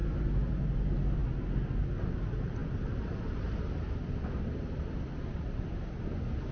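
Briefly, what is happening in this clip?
Steady low rumble of city traffic and engines.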